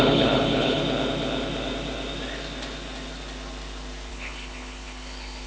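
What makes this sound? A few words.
reciter's voice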